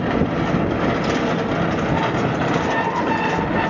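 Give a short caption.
Tram-depot works traverser, a low steel deck on flanged steel wheels, travelling along its rails: a steady rumble and clatter of steel wheels on track and its drive.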